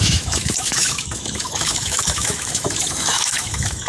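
Water trickling and dripping off a wet fishing net as it is hauled by hand over a boat's side, with scattered small knocks and splashes.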